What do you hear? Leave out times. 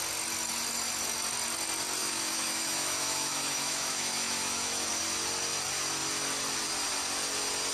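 A power tool running continuously with a steady high whine.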